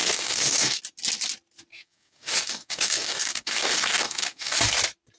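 Plastic packaging crinkling as it is handled, in several rustling bursts with short pauses between them.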